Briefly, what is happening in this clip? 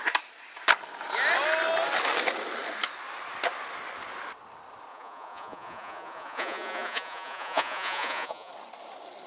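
Skateboard wheels rolling on asphalt, broken by a dozen or so sharp clacks of the board's tail popping and the deck landing.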